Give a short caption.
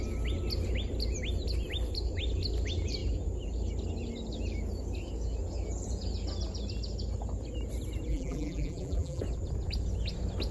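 Small birds chirping repeatedly in short quick calls, over a steady low rumble.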